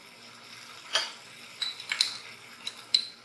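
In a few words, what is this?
frying pan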